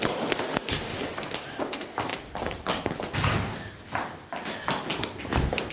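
Quick running footsteps on a hard floor, a rapid run of sharp taps, with a couple of heavier thumps about halfway through and near the end.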